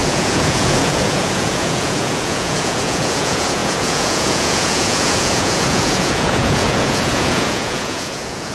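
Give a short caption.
Surf breaking and washing over a sandy beach, a steady rushing that swells and eases.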